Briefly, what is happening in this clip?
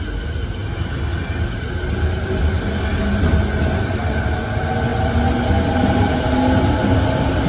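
Electric commuter train pulling out and accelerating past. Its motors whine in several tones that rise together in pitch over the rumble of the wheels, and it grows louder as it picks up speed.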